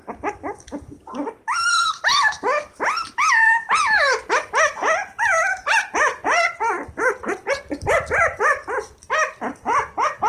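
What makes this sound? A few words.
puppy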